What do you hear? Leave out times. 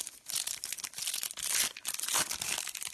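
Foil wrapper of a trading card pack being torn open and crumpled by hand.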